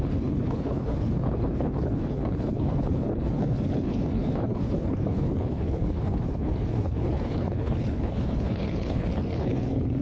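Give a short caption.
Cruiser motorcycle engine running steadily at road speed, with wind rushing over the microphone.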